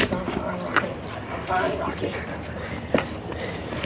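A few sharp clicks or knocks, three in all, with a faint, indistinct voice underneath.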